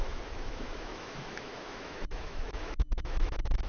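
Loud, steady rush of a flooded river pouring through the mill, with wind buffeting the microphone, easing for about a second and then gusting back. The sound cuts out briefly a few times.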